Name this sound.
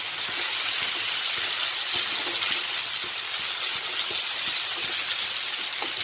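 frying food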